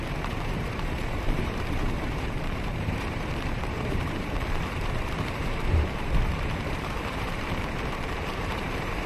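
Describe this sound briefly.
Interior noise of a double-decker bus driving in rain, heard from the upper deck: a steady low engine and road rumble with rain noise over it and a few brief low thumps.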